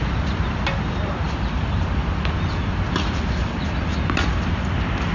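Tennis ball struck by rackets during a rally: three sharp pocks, the last and loudest about four seconds in, over a faint low background rumble.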